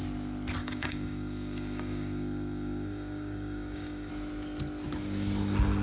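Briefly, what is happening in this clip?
A few sharp clicks and knocks.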